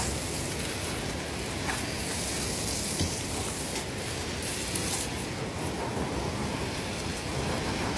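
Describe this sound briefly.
Water from a hose spraying onto a car's bodywork.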